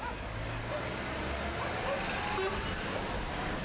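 Heavy diesel truck engine running steadily with a low hum.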